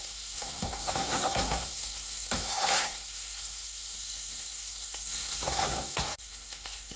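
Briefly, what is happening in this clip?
A metal spoon scraping and stirring a tuna and onion mixture in a frying pan over a light sizzle.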